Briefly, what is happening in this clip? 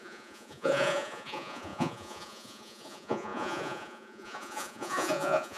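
A man blowing his nose hard into a tissue.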